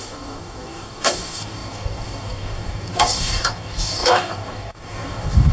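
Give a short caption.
A steel ladle clinking and knocking against a steel pot a few times as curry is served.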